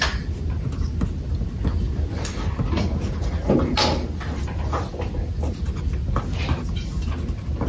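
Pencil writing on a paper drawing sheet: short, irregular scratching strokes of small lettering, over a low steady hum.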